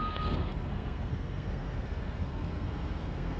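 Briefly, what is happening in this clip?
Reversing alarm on construction machinery, beeping in a steady on-off pattern in three spells.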